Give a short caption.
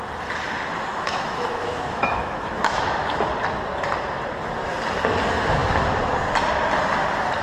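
Ice hockey rink sounds: skate blades scraping and hissing on the ice, with many sharp clacks of sticks and puck echoing in the arena.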